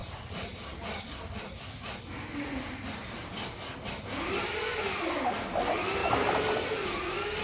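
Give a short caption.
Caged common hill myna calling.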